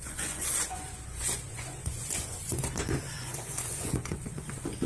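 Rustling of a cloth wrapper and crisp freshly baked flatbreads being handled and stacked, with a few sharp taps and clicks, the loudest about two and three seconds in.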